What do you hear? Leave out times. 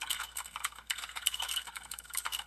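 Typing on a computer keyboard: keys clicking in quick, irregular runs.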